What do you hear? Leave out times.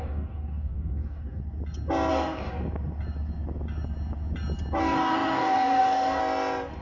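Diesel freight locomotive air horns sounding a string of about seven long and short blasts over the steady low rumble of a passing freight train.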